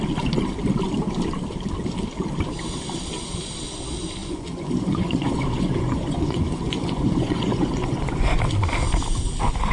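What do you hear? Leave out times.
Underwater sound of scuba diving: open-circuit regulator breathing.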